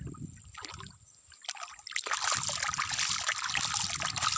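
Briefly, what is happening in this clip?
Shallow water sloshing and trickling as wet mud is scooped, tipped and pushed around by hand with a plastic toy dump truck bin.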